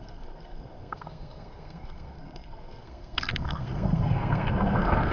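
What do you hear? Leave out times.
Scuba regulator breathing underwater: two long spells of exhaled bubbles bubbling and gurgling close to the microphone, with short hissing inhales through the regulator between them.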